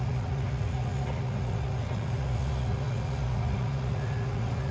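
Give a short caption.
Heavy engine running steadily at one even pitch, from the rail train's equipment as the threader car pulls welded rail off the cars.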